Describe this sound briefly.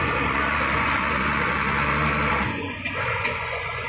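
Crawler bulldozer's diesel engine running steadily under load as it works.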